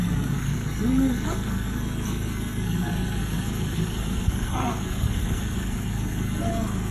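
Pickup truck engine idling steadily, with faint voices in the background and a single low knock near the middle.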